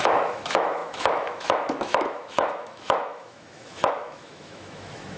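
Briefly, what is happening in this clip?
Chef's knife chopping vegetables on a wooden cutting board.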